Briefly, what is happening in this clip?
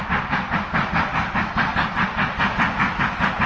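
BR Standard Class 5 4-6-0 steam locomotive No. 73082 working under steam, with a rapid, even beat from its exhaust. The beat grows steadily louder over the first two-thirds.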